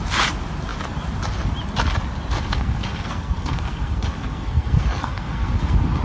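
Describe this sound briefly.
Footsteps of a person walking on a garden path.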